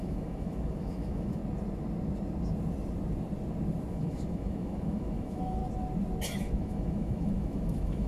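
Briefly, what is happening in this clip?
Airbus A320 cabin noise while taxiing: a steady low rumble of the jet engines and the rolling airliner, with a few faint clicks.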